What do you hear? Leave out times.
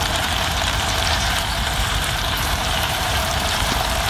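Bacon rashers frying in a small frying pan over a fuel-block stove: a faint, steady sizzle with fine crackles, over a low rumble.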